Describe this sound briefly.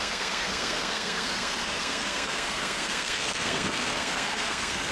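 Waterfall rushing: a steady, even hiss of falling water.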